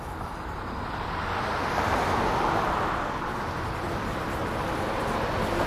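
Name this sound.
fly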